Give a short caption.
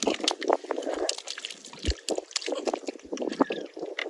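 Hands squelching and sloshing through thick wet mud and shallow muddy water while groping for catfish, with irregular sucking, splashy pops and clicks.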